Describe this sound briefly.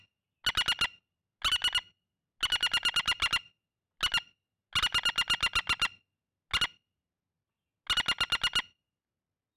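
Flameback woodpecker held in the hand, giving loud, rapid rattling calls: short bursts of fast, even notes repeated many times.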